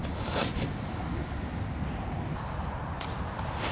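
Homemade bamboo-tube black-powder firework going off: a sharp pop about half a second in and a click about three seconds in, then near the end a sudden loud burst as the charge ignites and sprays sparks.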